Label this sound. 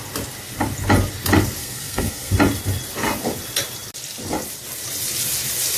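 frying pan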